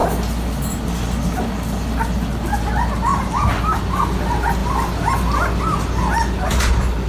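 Bullmastiff puppies about three weeks old whimpering: a string of short, high whines, several a second, starting about two seconds in.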